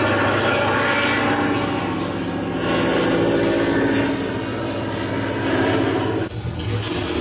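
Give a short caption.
Vintage propeller aircraft piston engine running with a steady drone that swells a few times.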